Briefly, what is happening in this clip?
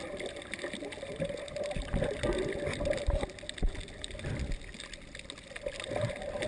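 Muffled underwater water noise: gurgling and sloshing with scattered small clicks over a steady hum.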